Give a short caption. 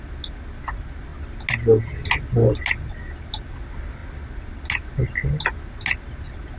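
Computer mouse clicking.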